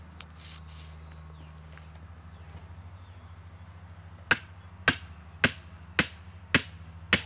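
Hammer blows on a fitting at a fence post: six sharp, evenly spaced strikes, about two a second, starting about four and a half seconds in, over a steady low hum.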